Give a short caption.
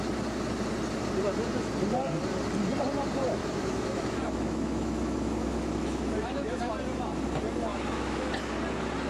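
Heavy truck engine idling steadily under indistinct voices.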